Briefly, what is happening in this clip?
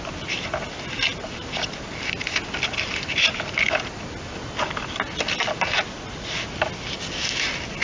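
Close handling noise at a car's front wheel arch: irregular clicks, scrapes and rustles, with a few sharper clicks scattered through.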